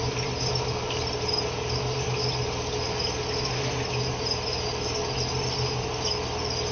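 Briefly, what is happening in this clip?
Crickets chirping in a fast, steady trill, over a low electrical hum.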